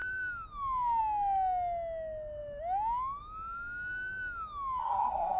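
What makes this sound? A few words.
siren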